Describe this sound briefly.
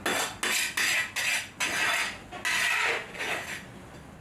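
Metal skimmer scraping and clinking against the wall of a large kazan as cooked plov rice is stirred and turned.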